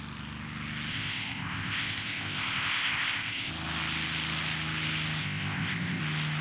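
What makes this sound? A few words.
engine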